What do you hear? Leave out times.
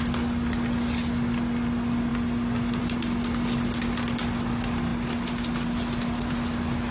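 Kitchen scissors snipping into plastic pouches, with plastic crinkling and scattered sharp clicks from the blades and packaging over a steady hum.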